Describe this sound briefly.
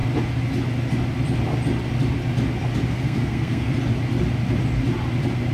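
A steady low hum with even background noise, broken only by a few faint ticks.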